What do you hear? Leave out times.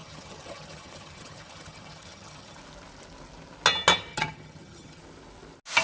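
Spinach, onion and tomato frying in oil in a metal pot.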